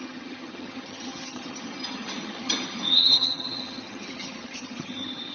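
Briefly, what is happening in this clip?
Scattered light taps and clicks over a steady low hum.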